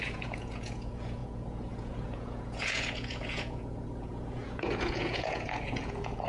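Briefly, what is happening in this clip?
Golden Brands 464 soy wax flakes poured into a clear plastic container, rustling and pattering in several short bursts.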